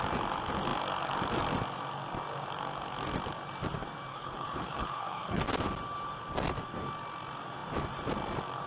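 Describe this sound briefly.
Helicopter hovering close overhead: steady rotor and engine noise with a high turbine whine held on one pitch, and irregular sharp knocks through the first part.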